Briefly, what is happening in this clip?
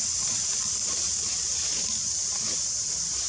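Steady high-pitched drone of a forest insect chorus, with faint rustling and a few light ticks.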